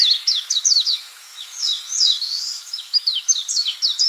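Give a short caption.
Birds chirping: a rapid run of short, high, downward-sweeping chirps.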